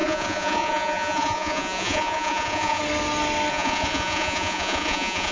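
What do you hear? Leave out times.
Indian Railways passenger coaches rushing past, their wheels clattering and rumbling on the track.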